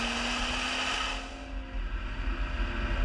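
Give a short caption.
The BMW 340i's 3.0-litre turbocharged B58 inline-six, heard at the sport exhaust tip, accelerates hard with its pitch rising through two gears. Each climb ends in a sudden drop in pitch at the gear change. For the rest of the stretch it runs steadily at a lower, slowly falling pitch, with wind rushing over the microphone throughout.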